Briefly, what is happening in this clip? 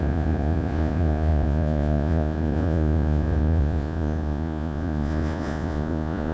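Former Hibiya Line electric commuter car running along the track, heard from inside the car as a steady low rumble.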